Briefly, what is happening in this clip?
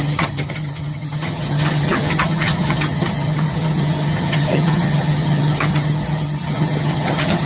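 Fishing boat's engine running steadily with a constant low drone.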